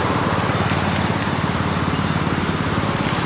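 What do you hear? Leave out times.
Insects singing outdoors.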